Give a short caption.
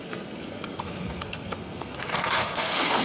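Heavy storm rain and wind against the house, a steady rush.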